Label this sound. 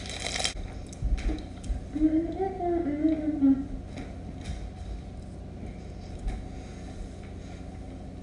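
humming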